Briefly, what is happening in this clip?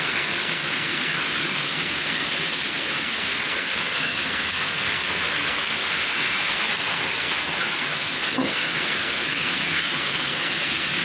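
Plarail Advance toy trains and KATO N-gauge model trains running: a steady whirring hiss of small electric motors and wheels rolling on the track, with a couple of light clicks.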